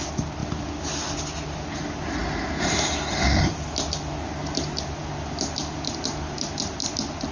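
Rainbow lorikeet's claws clicking on a hard floor as it walks: a few scattered taps, then a quick run of about a dozen sharp clicks near the end. A louder soft rustle with a low thump comes about three seconds in.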